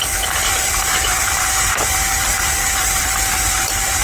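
Two short sharp clicks, the louder about two seconds in and a lighter one near the end, as the parts of a metal moka pot are handled and fitted together, over a steady low background rumble with a faint steady hum.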